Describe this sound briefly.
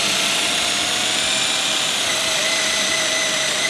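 Wet-and-dry vacuum running with a steady whine, its hose sucking chips at a pocket-hole jig while a cordless drill bores a pocket hole in a timber batten.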